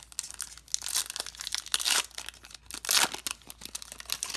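Foil wrapper of a Panini Prizm football retail card pack being torn open and crinkled by hand: a run of crackling, with the loudest rips about two seconds and three seconds in.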